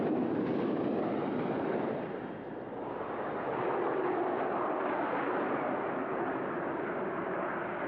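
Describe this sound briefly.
Lockheed Martin F-22 Raptor's twin Pratt & Whitney F119 turbofan engines flying past overhead: loud jet noise that swells and fades.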